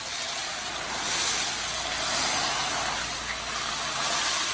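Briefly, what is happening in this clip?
Steady rushing road and wind noise of a car on the move, swelling and easing gently, with a low engine hum beneath.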